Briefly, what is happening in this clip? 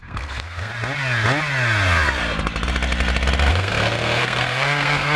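Stihl MS 881 Magnum chainsaw with a .404 chain, a new saw being broken in, cutting rounds off a big oak log at full throttle, its engine pitch dipping and recovering as the chain bites into the wood.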